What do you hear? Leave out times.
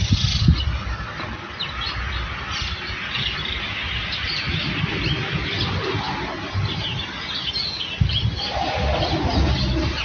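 Outdoor birdsong: many short chirps from small birds, scattered through the whole stretch, with occasional low bumps on the microphone.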